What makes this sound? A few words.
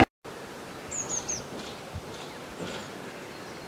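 engine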